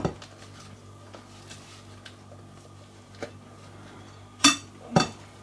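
Two sharp knocks, about half a second apart near the end, as a plastic food-processor bowl is knocked against the rim of a dish to shake out its chopped contents; before them only faint handling sounds.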